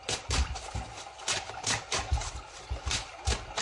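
Tarot cards being handled at a table, pulled from the deck and flipped: a string of about ten irregular sharp taps and flicks.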